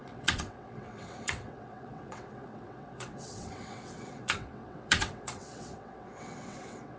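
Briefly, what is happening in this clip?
Keys pressed one at a time on a Geekstar–Deck Hassium Pro 108 mechanical keyboard with clicky blue switches.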